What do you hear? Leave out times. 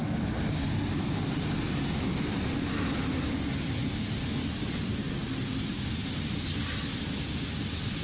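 Steady rush of soybeans pouring from a gravity wagon's unloading chute onto a steel pit grate, mixed with the running of the grain-handling machinery and a tractor.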